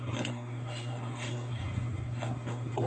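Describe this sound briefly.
Metal spatula clicking against an aluminium pan lid as the lid is lifted off.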